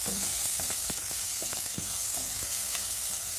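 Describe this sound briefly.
Sliced onions, green chillies and curry leaves sizzling steadily in hot oil in a nonstick pan, a South Indian tempering with mustard seeds and dal, with occasional light clicks of a wooden spatula stirring.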